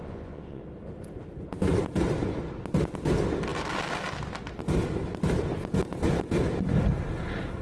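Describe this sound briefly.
Fireworks going off: sharp bangs and bouts of rapid crackling from bursting aerial shells.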